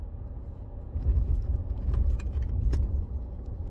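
Low rumble inside a car's cabin, swelling from about a second in, with a few light clicks and rattles.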